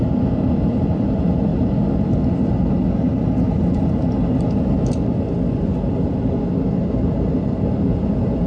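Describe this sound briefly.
Steady rumbling background hum, with a few faint small clicks from a screwdriver and plastic mouse parts being handled.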